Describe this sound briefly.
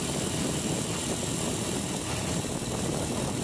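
Motorcycle running at a steady cruising speed. A low engine hum sits under a constant rush of wind and road noise.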